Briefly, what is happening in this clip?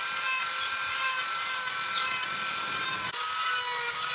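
Handheld rotary tool with a small carving burr whining at high speed as it carves a petung bamboo ring; its pitch sags each time the bit bites into the bamboo and recovers as it eases off.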